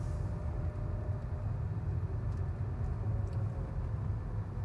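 Steady low rumble of road and engine noise inside the cabin of a moving Lada Vesta, with a faint steady hum above it.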